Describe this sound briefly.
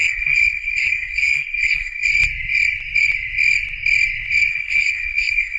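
Pedestrian crossing's audible signal beeping while the green man is lit.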